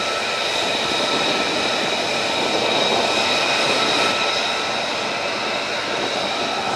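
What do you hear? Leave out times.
Jet engines of a column of taxiing F-35 fighters and large transport jets: a steady rush of engine noise with a high turbine whine of several held tones.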